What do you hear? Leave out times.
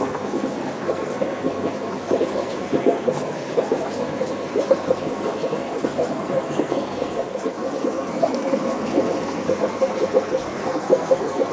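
Aquarium water bubbling and trickling continuously, with a steady hum underneath.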